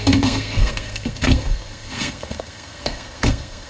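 A white plastic roof-light trim frame being handled and held up against the ceiling: a few light plastic knocks and taps, the loudest about one and a half seconds in and again shortly before the end.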